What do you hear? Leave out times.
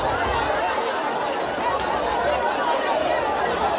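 A church congregation with many voices calling out at once, making a dense, steady babble of overlapping loud voices with no single speaker standing out.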